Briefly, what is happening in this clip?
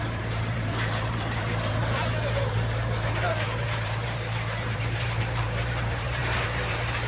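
Groundnut thresher with a conveyor feeder running steadily while threshing peanut plants, a constant low machine drone. Voices can be heard faintly behind it.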